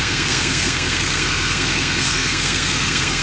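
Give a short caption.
A steady low engine hum, as of a vehicle idling, with no change in pitch or level.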